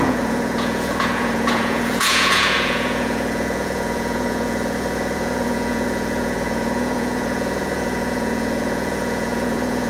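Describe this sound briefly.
Steady hum of an angle-bar ring bending machine running.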